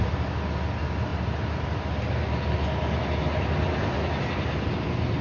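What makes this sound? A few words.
background rumble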